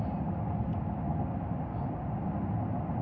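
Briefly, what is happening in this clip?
Steady road and engine noise inside a moving car's cabin.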